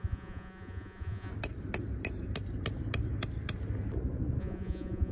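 A peg hammer driving a metal tent peg into the ground: eight ringing metal-on-metal strikes, about three a second, starting about one and a half seconds in.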